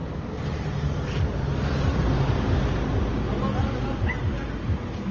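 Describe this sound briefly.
A vehicle engine idling under a steady low rumble of traffic noise, with faint voices in the background.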